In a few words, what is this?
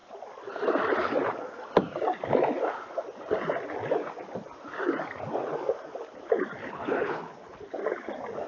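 canoe paddle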